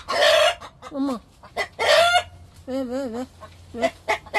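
Chickens calling loudly in agitation: harsh squawking calls near the start and about two seconds in, a wavering call about three seconds in, then a quick run of short clucks. The rooster's cry is unlike his usual one, and the flock is clearly disturbed.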